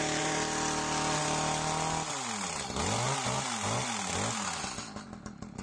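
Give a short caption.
Two-stroke petrol chainsaw running at high revs, its engine note sagging and picking back up several times.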